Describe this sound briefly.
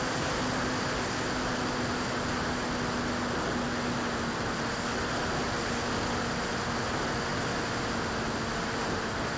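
Radio-controlled P-51 Mustang model's motor and propeller running steadily in flight, heard close up from an onboard camera with heavy wind rush.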